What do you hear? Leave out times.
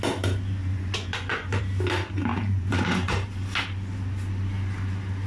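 Aluminium pressure cooker lid being put on and closed over the pot: a series of separate metal clinks and knocks over a steady low hum.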